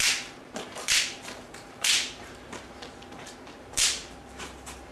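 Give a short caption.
Five loud, sharp cracks at uneven intervals, each ringing out briefly in the hall, with fainter clicks and taps between them.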